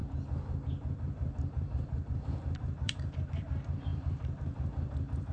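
An engine running steadily with an even, pulsing low drone, along with a few faint clicks.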